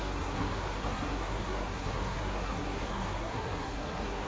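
Steady mechanical hum with an even rushing noise, unchanging throughout.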